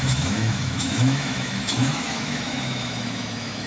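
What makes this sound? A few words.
car engine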